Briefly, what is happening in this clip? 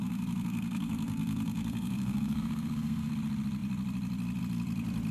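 Engine of a large radio-controlled scale model of a Zero fighter running on the ground.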